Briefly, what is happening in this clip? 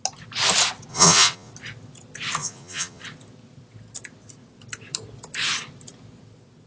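Typing on a computer keyboard.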